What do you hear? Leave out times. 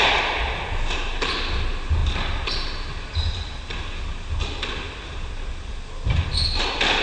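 A squash rally.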